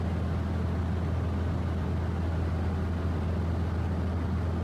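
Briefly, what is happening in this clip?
Cabin noise of a small propeller aircraft in cruise: a loud, steady low engine and propeller drone over rushing air, holding one pitch without change.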